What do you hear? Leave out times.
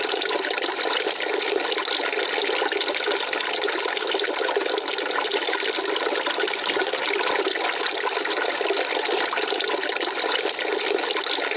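Water from an outdoor wall fountain's spout falling into a small bowl and spilling from it in thin streams into the basin below: a steady splashing trickle.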